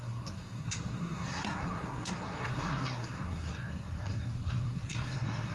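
Eating by hand from steel plates and bowls: scattered soft clicks and taps at irregular intervals, the sharpest a little under one and a half seconds in, over a steady low hum.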